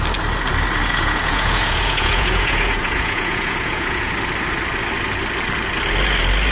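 A vehicle engine idling, a low steady rumble that grows louder near the end.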